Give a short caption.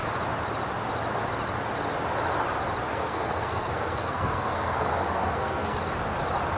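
Outdoor evening ambience.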